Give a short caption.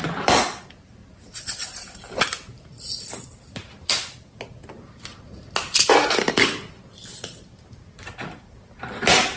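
Hard plastic glitter containers being handled, opened and set down, with sequins shaken out onto a tray of slime: an irregular run of clicks, taps and light rattles in short clusters with pauses between them.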